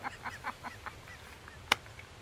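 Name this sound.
laughter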